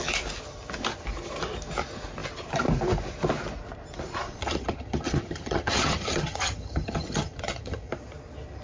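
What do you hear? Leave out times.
A cardboard retail box being opened by hand, with the flap tugged open and a clear plastic packaging tray slid out, giving irregular clicks, scrapes and rustles of cardboard and plastic.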